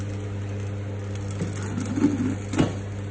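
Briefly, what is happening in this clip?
A steady low mechanical hum from a running household appliance.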